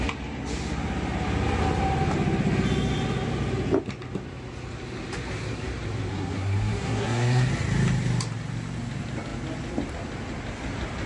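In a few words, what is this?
vehicle engine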